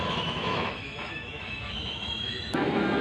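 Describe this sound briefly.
Running noise of a moving passenger train heard from inside the carriage: a steady rumble of wheels on the rails with faint thin squealing tones.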